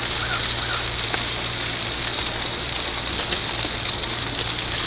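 Chicken and okra sizzling on a propane gas grill: a steady hiss with faint scattered crackles. A few short bird chirps come within the first second.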